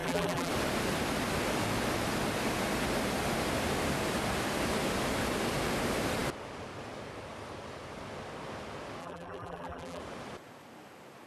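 Steady rushing noise of a river's rapids in flood, the South Fork American River running at about 27,000 cfs. The level drops abruptly to a quieter rush about six seconds in, and lower again near the end.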